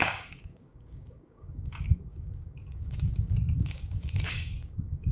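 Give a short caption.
Plastic toy kitchen pieces being handled.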